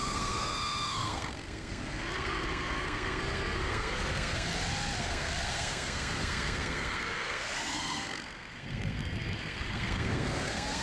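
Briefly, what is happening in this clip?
Four ZMX Fusion 2205 2300kv brushless motors spinning HQProp 5040 three-blade props on a 5-inch FPV freestyle quadcopter, heard from the onboard camera: a buzzing whine that rises and falls in pitch as the throttle changes.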